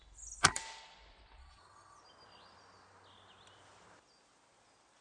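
A single shot from a Walther RM8 pre-charged air rifle about half a second in: one sharp crack followed by a short ring. Faint birdsong follows.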